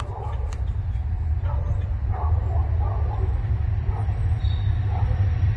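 Low rumble of an approaching Norfolk Southern freight train's diesel locomotives, growing steadily louder.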